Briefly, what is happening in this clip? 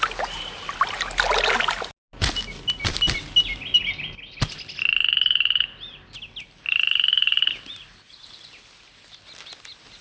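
A dense chorus of frogs croaking, many short clattering calls overlapping.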